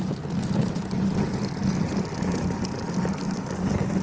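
Plastic wheels of a red plastic kids' wagon rumbling steadily as it is pulled along a concrete sidewalk.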